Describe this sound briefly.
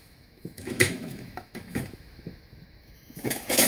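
Scattered knocks and rustles of hands rummaging for a pair of scissors, with plastic wrap crinkling now and then.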